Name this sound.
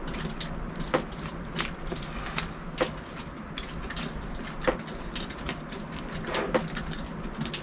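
water drip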